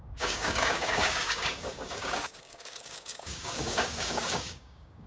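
Compressed-air blow gun blasting sanding dust off ATV plastic body panels: a loud rushing hiss for about four seconds that changes in tone partway through as the nozzle moves over the panel, then stops.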